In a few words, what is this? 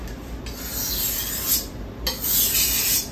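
whetstone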